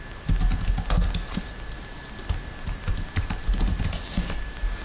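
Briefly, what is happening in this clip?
Typing on a laptop keyboard: irregular key clicks.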